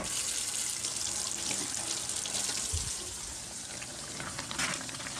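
Kitchen tap running into a stainless steel sink, a steady splashing stream, with a short knock near the end.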